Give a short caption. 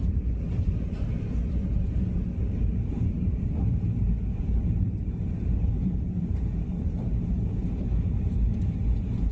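Tropical-storm wind blowing hard over the microphone: a loud, steady, deep rumble that never lets up.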